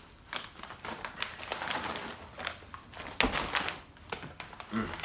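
Plastic corn-chip bag crinkling as it is handled and held up to the face, in scattered crackles, with one sharper rustle about three and a half seconds in.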